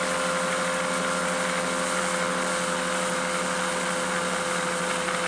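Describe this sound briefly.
Mercury 200 outboard motor running steadily at towing speed, a constant engine whine with a few steady tones, over a constant rush of water and wind.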